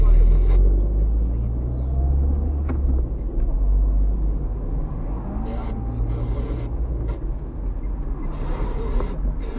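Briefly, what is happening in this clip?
Car driving on town streets, heard from inside the cabin: a low engine and road rumble that swells and eases with speed, with scattered light knocks.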